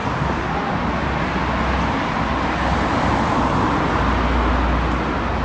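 City street ambience: steady, distant road traffic hum, swelling a little in the middle.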